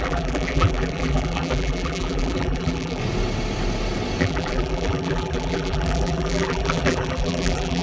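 Steady engine drone and cab noise inside a Fendt tractor's cab as it drives along a rough, snow-covered road.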